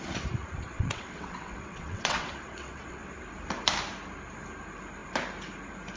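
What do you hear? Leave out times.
Scattered knocks, clacks and rustles of objects being handled and set down, about half a dozen sharp ones spread out.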